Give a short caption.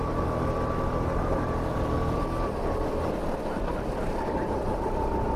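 Go-kart motor running at speed, heard from the driver's seat.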